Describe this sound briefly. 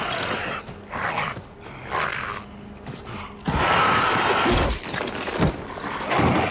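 Struggle with a captured wight: the undead creature snarls and screeches amid sharp thuds and scuffling.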